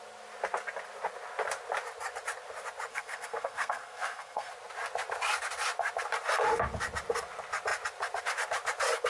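Hand sanding along the edges of an OSB (Advantech) frame with a sanding block: a run of short, irregular scraping strokes. A single heavier knock comes about six and a half seconds in, as the frame is shifted on the bench.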